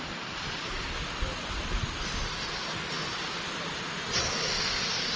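Steady rushing of a waterfall splashing down into a pool, with a brief sharper hiss over it about four and a half seconds in.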